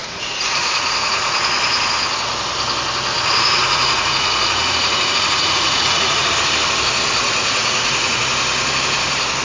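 Fire engine driving on an emergency run, heard from inside its cab. A loud steady noise comes in suddenly about half a second in and runs on, high and hissing, with a low drone of the engine under it.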